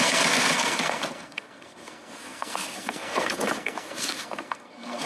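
Sailrite LSZ-1 walking-foot sewing machine stitching fast through heavy sailcloth, then stopping about a second in. A few light clicks and knocks follow as the cloth is handled.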